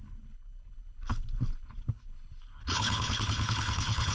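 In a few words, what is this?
airsoft gun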